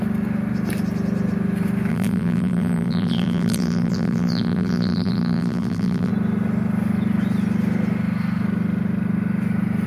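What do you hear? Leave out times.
An engine idling steadily, with short bird chirps over it several times.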